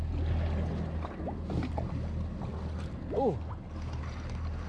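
Outboard engines idling steadily, a low even hum under wind and water noise. About three seconds in there is one short rising-and-falling tone.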